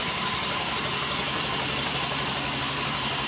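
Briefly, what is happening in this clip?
Large sawmill band saw running steadily as its blade cuts lengthwise through a teak log, a loud unbroken machine din with a steady hum and whine.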